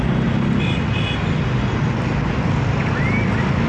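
Steady low rumble of distant road traffic, with a few faint short high tones about a second in and a brief rising whistle a little after three seconds.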